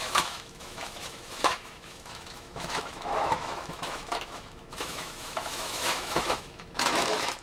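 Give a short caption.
Thin plastic shopping bag rustling and crinkling in irregular bursts as it is handled and rummaged through.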